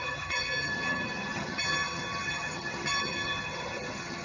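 Steam locomotive bell ringing steadily, four strokes about 1.3 seconds apart, each ring hanging on until the next.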